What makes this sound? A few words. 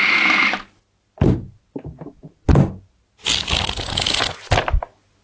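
toy motor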